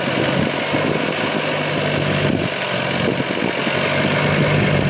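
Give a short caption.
Yanmar YM357A tractor's diesel engine running under load as it pulls a rotary tiller through a flooded rice paddy: a steady drone that changes pitch a few times, with occasional short knocks.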